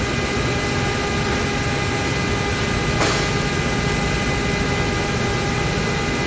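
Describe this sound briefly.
Tauring Delta 50 three-roll angle bending machine running unloaded, a steady mechanical hum and whine.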